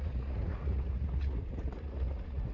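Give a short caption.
Electric mountain bike riding down a rocky dirt singletrack, heard from a body-mounted camera: wind rumbling on the microphone, tyres on dirt and stones, and the bike knocking and rattling over the bumps.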